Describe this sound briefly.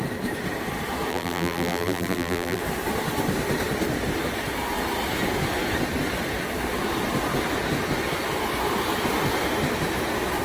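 Long Island Rail Road M7 electric multiple-unit train passing close by.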